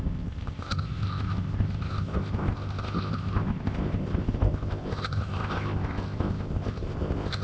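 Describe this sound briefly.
Wind buffeting the microphone: a steady, loud low rumble, with a faint tone that comes and goes and scattered light clicks above it.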